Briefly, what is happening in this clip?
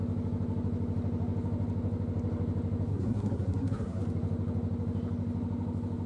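A narrowboat's diesel engine running steadily at cruising speed.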